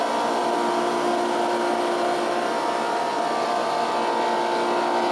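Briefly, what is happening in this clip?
2-ton Comfortmaker NAC024AKB1 air-conditioner condensing units with Copeland reciprocating compressors, running with a steady hum.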